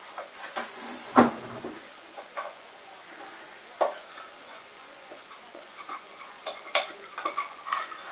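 Irregular clicks, taps and light clatters of a metal utensil against a frying pan and of food containers being handled as food is scraped out of the pan, with one heavier clatter about a second in and a quick run of taps near the end.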